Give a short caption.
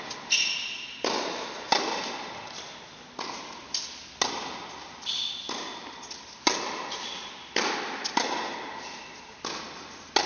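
Tennis balls struck by rackets and bouncing on an indoor hard court in a rally.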